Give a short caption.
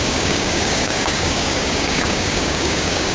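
Steady rushing of water from a waterfall or mountain stream, with a few faint ticks.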